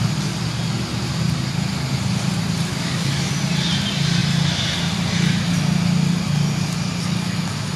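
Steady low mechanical hum under a constant hiss.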